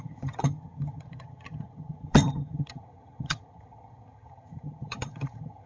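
A 1/24-scale diecast model car being handled: small scattered clicks and clacks of its parts, with one louder knock nearly two and a half seconds in.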